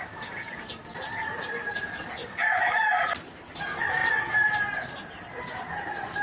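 Rooster crowing, strongest about two and a half seconds in, with a weaker drawn-out crow after it. A small bird gives a quick run of high chirps, falling in pitch, a little after half a second in.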